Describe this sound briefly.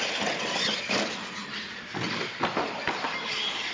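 Radio-controlled monster trucks launching off the line and racing on a concrete floor: electric motors, gears and tyres whirring in a steady noisy whir that starts suddenly.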